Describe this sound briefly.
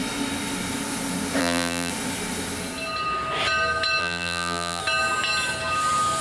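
Granite Rock Co. No. 10 steam locomotive: first a steady hiss of steam while it stands.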